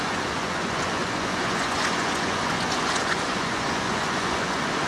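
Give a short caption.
Steady rush of a fast, rocky river's rapids.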